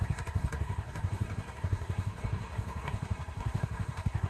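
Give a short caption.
Rangeroad RR6026 band sawmill's gasoline engine running steadily, a low hum with a constant whine. Over it come a few sharp knocks and clanks.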